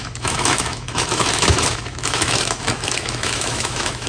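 Thin clear plastic poly bag crinkling and rustling as it is pulled open and handled to get a garment out. There is one sharp click about one and a half seconds in.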